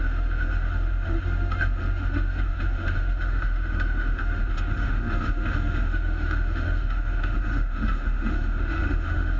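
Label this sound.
race car engine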